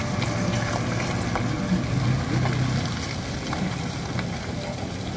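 Engine of a small pickup truck loaded with concrete blocks running as it crawls through deep mud: a steady low drone with a few faint clicks.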